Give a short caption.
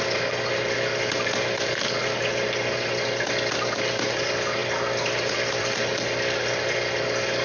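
Fingers tapping on the ground in irregular clusters of a few quick taps each, used to call an Asian water monitor lizard to come.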